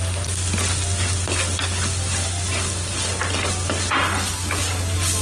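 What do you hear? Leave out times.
Masala of shallots, ginger, garlic and green chillies frying in coconut oil with freshly added chilli powder and turmeric, sizzling as a spoon stirs it round the pan. A few sharp scrapes and clicks of the spoon on the pan break through the sizzle.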